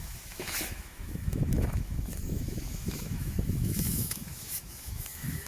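Wind buffeting the microphone, a low irregular rumble, with a couple of faint clicks about a half and one and a half seconds in.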